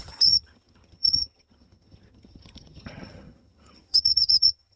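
A dog whistle blown in short high pips: a single pip, a quick double pip, then a rapid run of about six pips near the end, the repeated-pip signal used to call a gundog in. Faint rustling of dry grass between the blasts.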